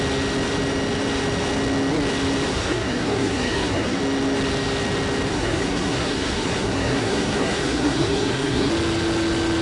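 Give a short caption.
Skywalker X-8 flying wing's motor and propeller, heard from the onboard camera.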